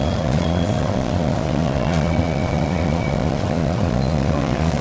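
Steady interior hum of a Kawasaki C151 MRT train standing at a station with its doors open, with a constant low tone and a few faint ticks.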